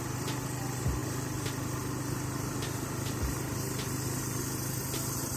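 Motor scooter's small engine running steadily under way, with a few dull low thumps.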